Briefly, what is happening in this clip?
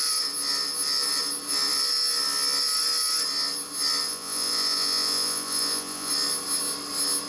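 Single-lip cutter grinder's spindle running with a high steady whine while an end mill is turned by hand against the grinding wheel.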